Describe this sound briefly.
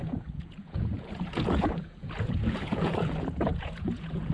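Wind buffeting the microphone and water lapping against a jet ski's hull, with scattered sharp clicks and knocks as a fish is reeled in on a bent rod.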